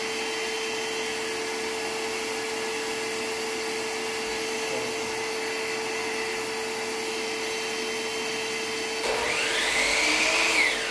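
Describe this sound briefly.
Wet/dry shop vacuum running steadily with a constant hum, with a couple of light knocks.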